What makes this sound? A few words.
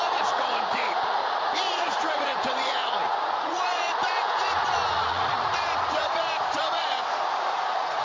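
crowd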